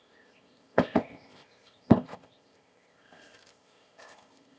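Plastic buckets being set down and shifted on a wooden bench: three sharp knocks, two close together about a second in and one about two seconds in.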